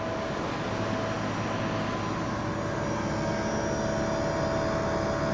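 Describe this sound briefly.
Daikin E-series inverter air conditioner outdoor units running: a steady hum with several held tones from the compressors over the rush of the fans' airflow.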